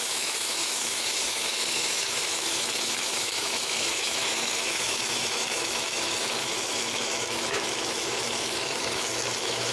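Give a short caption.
Pork chops sizzling in melted butter in a nonstick frying pan while being butter-basted, with a few light clinks of a metal spoon against the pan.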